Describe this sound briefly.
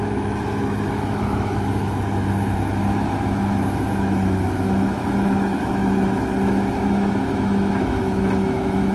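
CAT D6R XL bulldozer's diesel engine running hard as the dozer pushes dirt with its blade.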